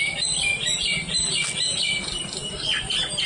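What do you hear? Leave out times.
Birds chirping.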